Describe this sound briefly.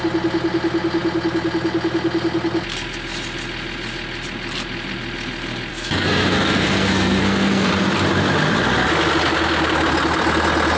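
Military 4x4 vehicle engine idling with an even, pulsing beat.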